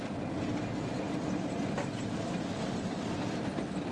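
Historic tram ACEGAT 447 running slowly past close by, its steel wheels rumbling steadily on the rails, with a sharp click about two seconds in and another near the end.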